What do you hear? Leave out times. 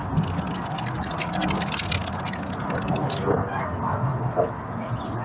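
Scattered small metallic clicks and light rattles as a bolt is worked loose from the EGR valve with a small thumbwheel ratchet. The taps are irregular, with some louder single clicks among them.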